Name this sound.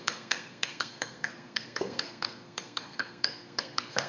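clicking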